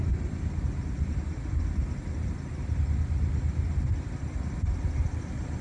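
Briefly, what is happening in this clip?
Outdoor ambience of wind rumbling and buffeting on a phone's microphone.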